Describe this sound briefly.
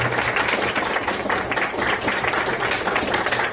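Audience applauding.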